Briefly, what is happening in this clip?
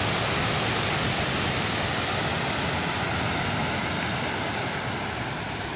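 Ocean surf washing in over rocks and foaming through channels into tide pools.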